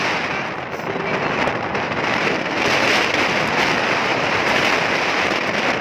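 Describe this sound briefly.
Strong wind blowing across the microphone: a steady, loud rushing and buffeting noise.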